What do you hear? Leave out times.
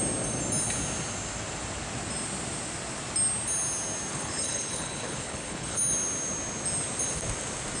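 Wind chime ringing irregularly with short, high, clear notes as the storm wind catches it. Gusts of wind rumble on the microphone.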